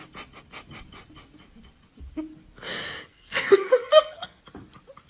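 A person laughing: a run of quick breathy huffs, about six a second, fading out, then a louder burst of high-pitched giggling about three and a half seconds in.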